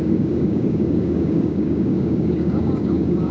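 Steady, loud roar of a WestJet Boeing 737's jet engines and airflow, heard from inside the passenger cabin in flight. Faint voices come in near the end.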